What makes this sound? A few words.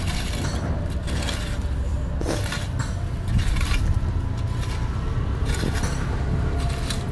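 hand weeder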